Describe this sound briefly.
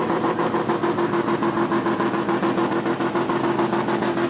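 Pickup truck doing a burnout.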